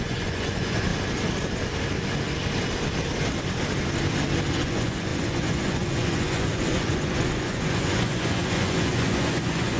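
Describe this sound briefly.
Motorcycle cruising at a steady freeway speed: a constant rush of wind over the microphone with the engine's steady drone underneath.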